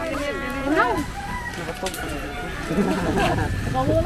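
A rooster crowing once, a single call lasting about a second near the start.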